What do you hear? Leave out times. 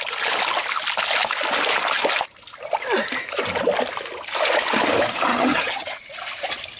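Splashing and sloshing of shallow, muddy pond water as fish are caught by hand and dropped into a plastic basin.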